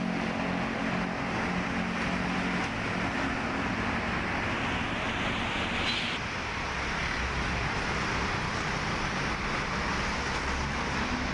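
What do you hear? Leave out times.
Steady street traffic: engines and tyres of passing trucks, cars and motorcycles.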